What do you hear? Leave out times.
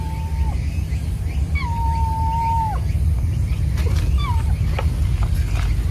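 A cat meowing over and over in short, chatty calls as it walks up. About eight calls in all.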